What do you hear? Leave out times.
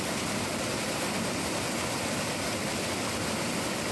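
Waterfall: a steady, unchanging rush of falling water.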